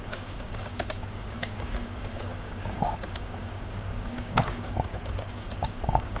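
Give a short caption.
Computer keyboard keys clicking in slow, irregular typing, a few keystrokes at a time, over a steady low hum.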